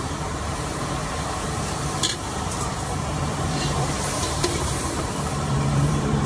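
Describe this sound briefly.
Steady sizzle of food frying at a street food stall, with scattered clicks of utensils.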